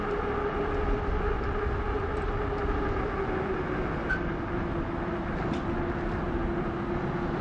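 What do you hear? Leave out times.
Lectric XP e-bike's rear hub motor whining steadily under wind noise on the microphone.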